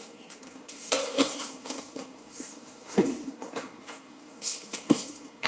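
Mustard seeds sizzling in hot oil in a nonstick pan, with sharp pops and crackles at irregular moments, about one a second, as the seeds start to splutter.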